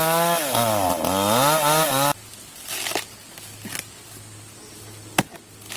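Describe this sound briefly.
Two-stroke chainsaw cutting into a rotten palm trunk, its engine speed rising and falling as the chain bites.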